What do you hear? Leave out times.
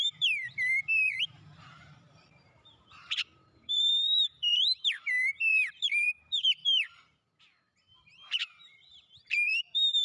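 Oriental magpie-robin singing: loud, varied whistled phrases that slide up and down.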